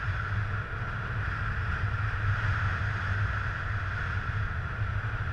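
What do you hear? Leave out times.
Wind rushing over the microphone of a camera carried on a paraglider in unpowered soaring flight: a steady low rumble and hiss that swells and eases.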